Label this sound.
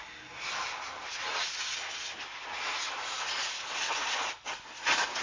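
compressed air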